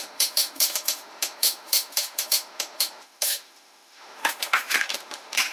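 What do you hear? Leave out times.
Chef's knife chopping on a cutting board: quick runs of sharp taps in bursts, with short pauses between them, as garlic, red onion and tomatoes are cut.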